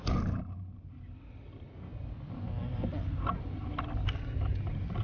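Fishing crossbow fired once about a quarter second in: a single sharp, loud snap of the release. It is followed by low handling noise and a few scattered clicks.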